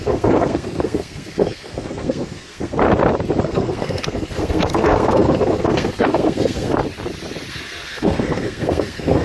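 Strong wind buffeting the microphone, a rumbling rush that rises and falls with the gusts.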